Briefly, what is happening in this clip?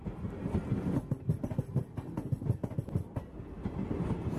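Coaches of the Mumbai–Bijapur Fast Passenger train rolling past close by, their steel wheels clattering rapidly over the rail joints.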